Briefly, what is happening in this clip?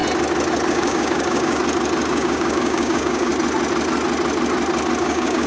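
Road roller's engine running steadily at constant speed, with a fast, even pulse.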